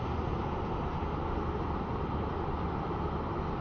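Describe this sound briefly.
Lakewood squirrel-cage window fan running: a steady rush of air over a low hum.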